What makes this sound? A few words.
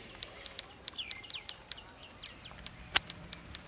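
birds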